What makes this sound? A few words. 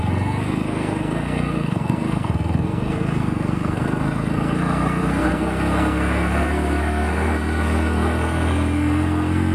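motorcycle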